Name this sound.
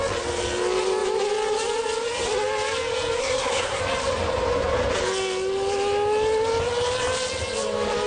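race car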